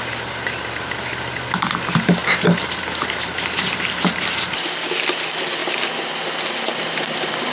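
Screwdriver driving a small screw into a hand drill's metal housing, giving small metallic clicks and taps: a cluster about two seconds in, another near the middle, then faint rapid ticking.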